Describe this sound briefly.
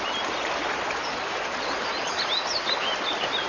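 Steady rush of a shallow stream running over rocks, with small birds chirping.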